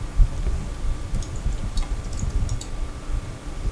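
A few faint computer mouse clicks scattered through a quiet room with a low background hum.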